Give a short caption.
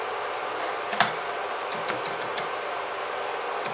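A toothbrush scrubbing and tapping on a laptop motherboard, giving scattered light clicks, some in quick pairs, over a steady background hum.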